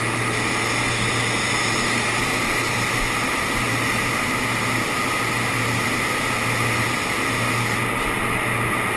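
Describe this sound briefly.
Air hiss of a gravity-feed paint spray gun spraying, over a steady low hum.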